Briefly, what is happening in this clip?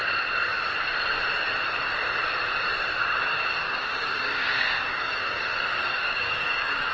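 F-16 fighter jet's turbofan engine running at taxi power.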